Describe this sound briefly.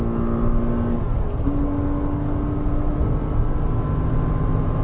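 Porsche Cayman 987's mid-mounted flat-six engine at track speed, heard from the cabin over steady road and tyre rumble.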